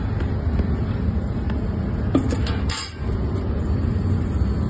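Steady low rumble of a fuel-station forecourt, with two sharp metallic clinks about two and two and a half seconds in.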